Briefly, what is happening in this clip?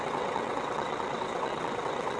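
Coach buses idling in heavy rain: a steady, unchanging engine hum with a faint high whine, over the even hiss of the rain.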